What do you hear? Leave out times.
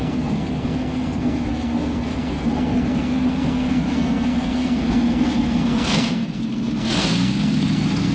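Jagdpanther tank's Maybach HL230 V12 petrol engine running as the tank drives slowly forward onto a low-loader trailer.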